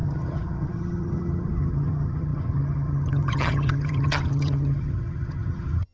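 An engine running steadily at a low pitch, with a few short splashes as a small fish is let go into the water about three and a half seconds in. It all cuts off suddenly near the end.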